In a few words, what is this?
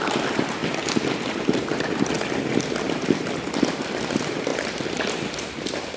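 applause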